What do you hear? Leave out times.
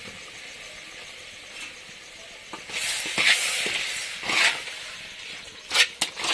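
A metal spoon clinking and scraping against a cooking pot over and over, as in stirring.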